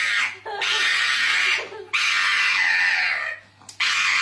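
Pug screaming in repeated long, high-pitched cries, each a second or more, with brief breaks between them, while its front paw is held.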